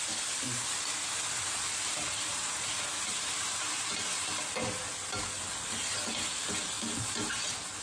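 Shredded boiled chicken dropped into hot red chili sauce in a stainless steel skillet, setting off a sizzle that flares at once and slowly eases. Scrapes and clicks of stirring in the pan grow more frequent in the second half.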